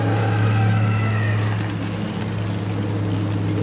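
Water spraying from the rose of a long-spouted 5-litre Haws watering can onto bonsai foliage and soil, a steady fine spray, over a steady low hum.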